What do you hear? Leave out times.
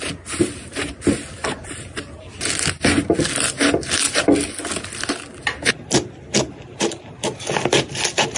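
Hands squishing and pressing slime. First comes a thick fluffy slime with dense sticky crackling and popping.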